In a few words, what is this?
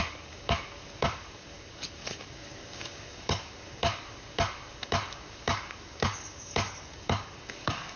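axe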